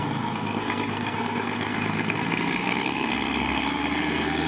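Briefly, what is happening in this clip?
Mercedes-Benz Unimog truck's engine pulling the truck through deep swamp mud.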